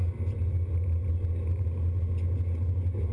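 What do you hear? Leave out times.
Sportfishing boat's engine running steadily, a constant deep rumble, with a few faint clicks now and then.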